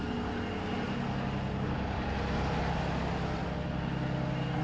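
Peterbilt rollback tow truck's diesel engine idling steadily.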